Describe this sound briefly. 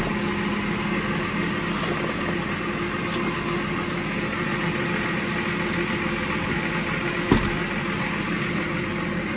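Tractor engine running steadily, heard from inside the closed cab as a constant drone with a low hum.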